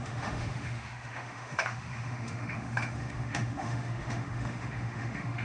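An engine running steadily with a low, even hum, with scattered clinks and knocks of tools and a wheelbarrow over it.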